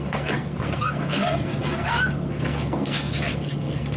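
Electric car polisher with a foam pad running steadily while polish is spread over a door panel, a low even hum, with several sharp clicks and knocks scattered through it from the machine and its cord being handled.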